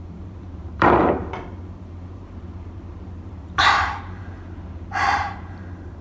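A woman breathing out hard through a wide-open mouth, her mouth burning from extremely spicy fire noodles: one sharp, loud exhale about half a second in, then three shorter breathy puffs.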